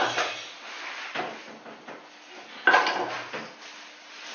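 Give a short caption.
A few light knocks and clicks.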